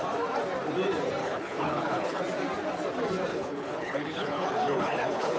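Several people talking at once in overlapping chatter, with no single voice standing out.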